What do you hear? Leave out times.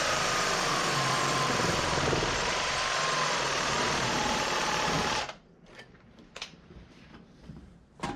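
Cordless reciprocating saw cutting into a tractor pedal bush with a blade that is not the sharpest.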